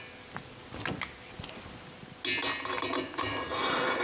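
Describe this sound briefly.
Hand-turned valve seat cutter rasping as it shaves the 45-degree valve seat in an air-cooled Porsche 911 cylinder head. After a few light clicks.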